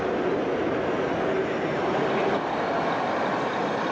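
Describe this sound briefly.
Steady diesel-engine rumble from the sound modules of radio-controlled model trucks, running on without a break.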